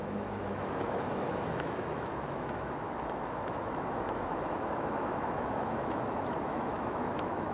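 Steady rushing noise of a Brompton folding bicycle rolling over paving: tyre noise and air rushing past, rising a little about half a second in and then holding even.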